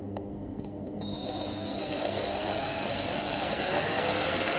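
Small electric drill starting up about a second in and running steadily, growing louder as it bores a ventilation hole through the plastic housing of an EKEN action camera; its pitch rises slightly near four seconds in.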